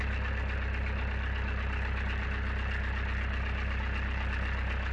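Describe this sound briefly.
Case 580 backhoe's engine idling steadily and loudly.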